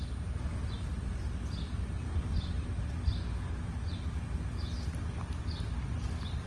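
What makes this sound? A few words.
bird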